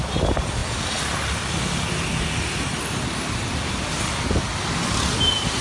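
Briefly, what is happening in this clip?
Motorcycle riding through city traffic: wind rumbling on the microphone over the running of the bike's engine and the surrounding motorcycles and cars.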